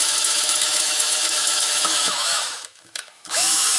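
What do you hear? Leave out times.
Power drill boring through the amplifier's sheet-metal chassis with the finishing bit, opening up a pilot hole under light pressure.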